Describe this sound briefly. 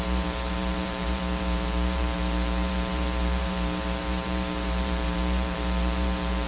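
Steady electrical mains hum with a buzzy stack of overtones and a constant hiss, unchanging throughout; no speech or other sound comes through.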